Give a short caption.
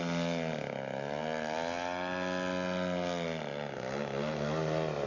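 Large radio-controlled airplane's motor and propeller running in flight.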